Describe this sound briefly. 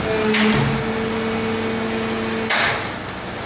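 KraussMaffei CX injection moulding machines running.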